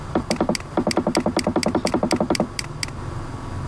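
Computer mouse scroll wheel clicking in quick runs of even ticks, about eight a second, with a short burst first and two last ticks near the end.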